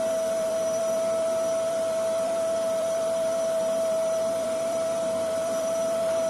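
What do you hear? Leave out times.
LG canister vacuum cleaner running steadily with a constant high whine over its rushing airflow while its floor brush is pushed over a tiled floor.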